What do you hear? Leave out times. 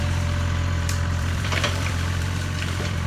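Yanmar ViO35 mini excavator's three-cylinder diesel engine running steadily.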